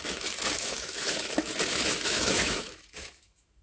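Clear plastic film wrapping crinkling as it is pulled off a cardboard product box. The crinkling stops about three seconds in.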